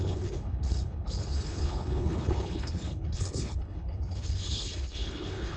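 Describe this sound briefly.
Aerosol cavity wax hissing out through a thin extension straw into a rusted body cavity, sprayed in a string of bursts with short breaks between them.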